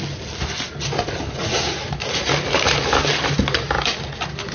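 Paper packing and a cardboard box rustling and crinkling as a parcel is unpacked by hand, in irregular crackles, with one sharp click about three and a half seconds in.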